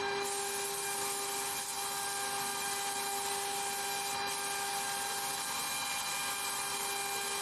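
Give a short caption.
CNC router spindle whining at a steady pitch while a V-bit carves a design into a wood board, with a loud hiss of cutting. The hiss eases off briefly several times while the whine carries on.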